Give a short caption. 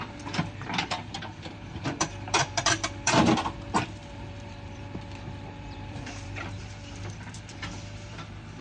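JCB 3DX backhoe loader's diesel engine running steadily while its digging bucket scrapes and knocks against soil, rubble and broken concrete in three spells of clatter.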